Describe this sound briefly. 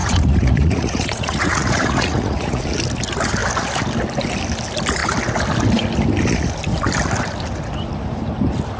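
A kayak being paddled on calm lake water: uneven paddle strokes and water moving along the hull, with some wind on the microphone.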